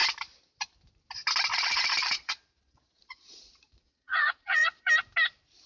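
Wild turkey gobbling twice, each gobble a loud rattling burst about a second long, followed a couple of seconds later by a run of four short yelps.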